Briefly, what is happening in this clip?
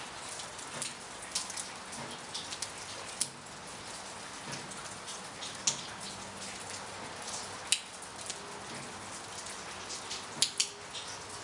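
Steady rain falling in a winter rain storm: an even hiss of rain with frequent sharp taps of individual drops landing close by.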